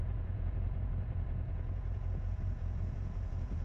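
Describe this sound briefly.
Honda CBR1000RR's inline-four engine idling at a standstill.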